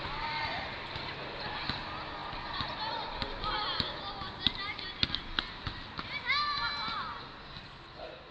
坂里國民小學, Beigan Township - In the next school
In the next school, Traffic Sound, Small village